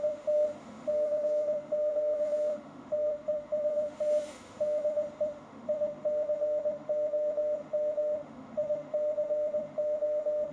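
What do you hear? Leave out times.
Morse code sidetone from a ham transceiver: a steady tone of about 600 Hz keyed in dots and dashes.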